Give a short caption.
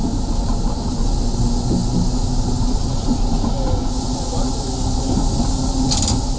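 1934 Nesa 929 tram running along the track: a steady hum and rumble of motor and wheels on the rails.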